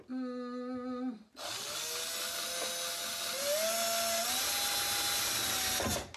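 Cordless drill running in reverse against a cabinet hinge screw, so the screw will not go in. A short first burst, then a steady run of about four seconds whose whine steps up in pitch partway through, ending in a sharp knock and a few clicks.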